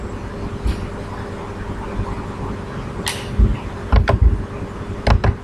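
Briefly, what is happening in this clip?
Scattered sharp clicks of a computer mouse and keyboard, several in quick pairs, over a steady low hum.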